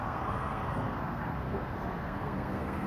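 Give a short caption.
Steady city street traffic: the engines of buses, vans and cars running as they pass and wait at a junction.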